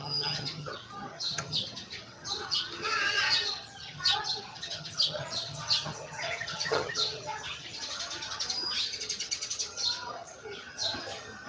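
Small birds chirping and twittering continuously, in rapid overlapping calls, over a faint low hum.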